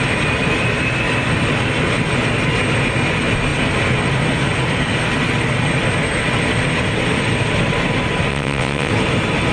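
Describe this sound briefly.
Sikorsky VH-60N helicopter running at ground idle with its rotors turning: a dense, steady engine and rotor noise with steady whining tones on top.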